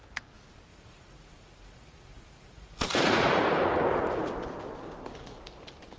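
A single gunshot from a long gun about two and a half seconds in, a sharp crack followed by a long echo that dies away over about two seconds.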